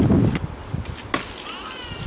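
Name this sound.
chopping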